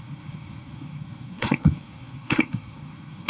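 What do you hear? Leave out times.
Computer keyboard keys and mouse clicks as dimension values are typed in.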